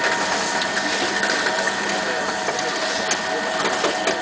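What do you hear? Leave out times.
Blastrac BMG-435WD triple-head floor grinder wet-grinding stone tiles: a steady electric motor hum with a whine over a continuous grinding noise.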